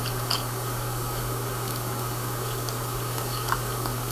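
Hand pressing into fluffy slime, giving a few faint sticky clicks in the first second and a couple of soft ticks near the end, over a steady low hum.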